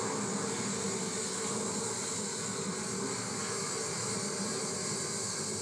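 Loud, steady rushing noise like a jet or strong wind, even throughout with no rhythm or change in pitch, played over the stage sound system as part of the performance.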